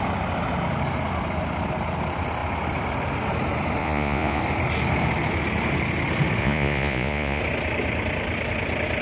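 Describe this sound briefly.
Scania P460 XT dump truck's 13-litre six-cylinder diesel engine running steadily as the truck drives slowly past at close range.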